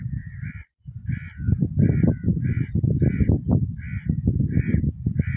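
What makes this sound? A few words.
bird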